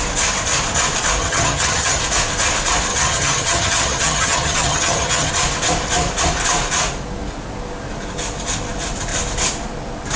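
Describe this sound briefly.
Potato masher working boiled potatoes in a ceramic bowl.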